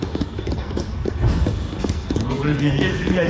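A run of light, irregular clicks or taps, with a person starting to speak in Russian in the second half.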